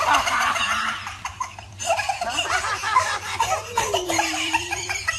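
Several voices laughing, overlapping and wavering, cutting off suddenly near the end.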